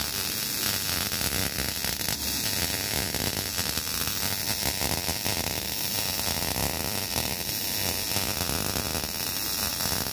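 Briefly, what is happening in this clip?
MIG welding arc burning steadily as a bead is laid, a continuous dense crackle and hiss.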